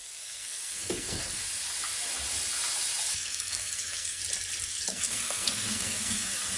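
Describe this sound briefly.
Washing at a kitchen sink: irregular clattering and splashing of things being handled under water.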